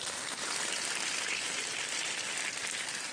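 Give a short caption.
Light rain falling on leafy garden plants and wet soil: a steady hiss with scattered drop ticks, and a few soft low thumps.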